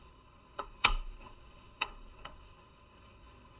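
Powder-coated aluminum radiator shroud being pressed down and seated over the radiator, giving four light clicks and knocks, the loudest just over half a second in.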